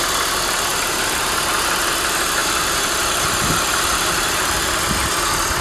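2005 BMW 325ci's 2.5-litre DOHC inline-six engine idling steadily, heard from over the open engine bay. A few light knocks come near the end.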